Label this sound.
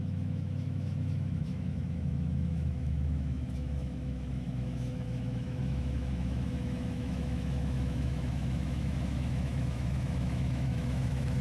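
truck engine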